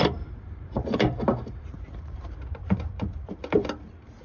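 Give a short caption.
About ten sharp metal clinks and knocks at irregular intervals as a steel combination wrench is fitted onto a rusted hydraulic hose fitting and worked against the neighbouring steel lines.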